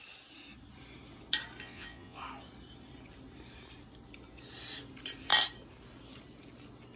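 Metal spoon clinking sharply twice, once about one and a half seconds in and again at about five and a half seconds, over a steady low hum.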